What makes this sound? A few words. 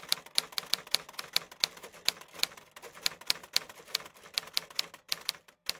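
typing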